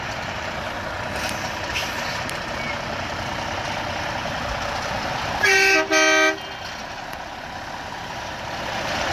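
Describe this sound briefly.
Freightliner Coronado truck tractor's diesel engine idling.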